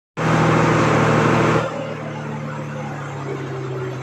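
Vehicle engines running on a steep mountain road: a loud rushing noise for about the first second and a half, then a quieter steady low engine hum.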